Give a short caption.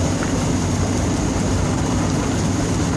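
Pot of curry broth with oyster mushrooms at a full boil, bubbling with a steady rushing hiss.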